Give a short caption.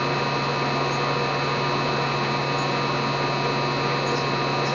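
Steady low electrical hum with faint high-pitched whining tones over it, and a few faint ticks: background room tone with no distinct event.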